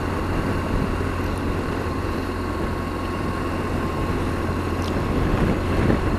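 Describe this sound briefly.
BMW R1200GSA boxer-twin engine running steadily at an easy pace on a dirt road, mixed with wind and road noise.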